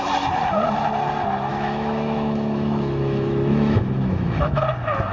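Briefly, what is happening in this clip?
Turbocharged Nissan Skyline R32 drifting, its engine held at high revs and rising and falling in pitch with the throttle over the steady screech of the rear tyres sliding.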